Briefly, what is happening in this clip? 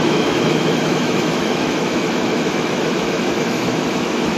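CRRC Zhuzhou KTM Class 93 electric multiple-unit train pulling away. Its running noise and faint motor tones slowly fade as it leaves.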